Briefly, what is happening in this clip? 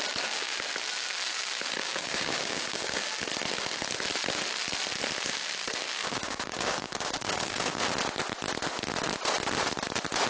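A long string of firecrackers going off in rapid, continuous crackling.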